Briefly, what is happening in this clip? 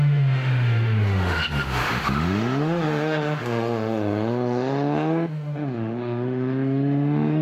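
Rally car engine revving hard as the car approaches.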